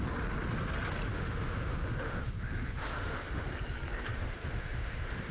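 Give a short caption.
Wind rushing over the camera microphone at riding speed, over the rumble of a Santa Cruz V10 downhill mountain bike's tyres on hard-packed dirt and the rattle of the bike over bumps, with a few sharp clacks along the way.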